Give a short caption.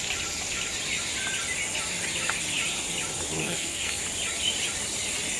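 Woodland birds chirping and calling over a steady high-pitched insect drone.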